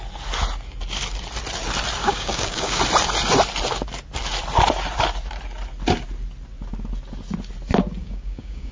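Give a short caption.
Packaging being handled: crinkling and tearing rustles mixed with small clicks.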